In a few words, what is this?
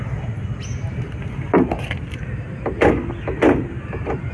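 hand tools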